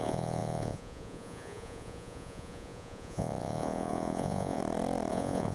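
A pug snoring: one snore ending about half a second in, then a longer snore starting about three seconds in, with quiet breathing between.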